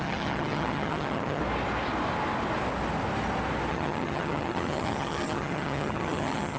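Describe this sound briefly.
Jet engines of a Boeing 757 freighter on final approach, passing low overhead: a loud, steady rush with a faint whine falling in pitch as it goes by.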